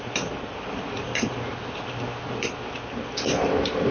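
A metal utensil clicking against a stainless steel pan while stirring noodles: a few separate clicks about a second apart, then a quicker run of clicks near the end, over a faint steady low hum.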